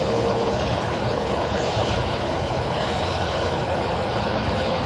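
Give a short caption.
A recycling truck's diesel engine running at a distance: a steady low rumble.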